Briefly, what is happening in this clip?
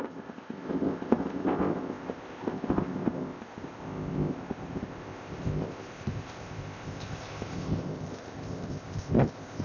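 Wind buffeting the microphone of a camera riding an open chairlift, in uneven gusts that swell and fade.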